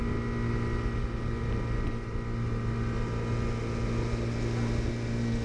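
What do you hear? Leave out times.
Small boat's outboard motor running steadily at cruising speed, one even drone with no change in pitch, with wind on the microphone.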